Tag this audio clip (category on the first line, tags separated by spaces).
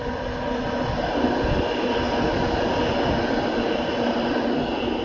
Sound effects > Vehicles
Finland Public-transport Tram